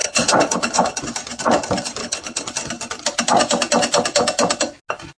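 Wire whisk beating a thick yogurt, mayonnaise and sugar paste in a glass bowl: rapid ticking of the wires against the glass, stopping about four and a half seconds in.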